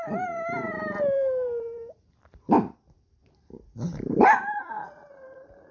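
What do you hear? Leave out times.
Small dog howling in reaction to an ambulance siren. A long howl slides down in pitch.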